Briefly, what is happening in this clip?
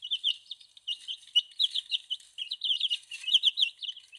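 Baby chicks peeping.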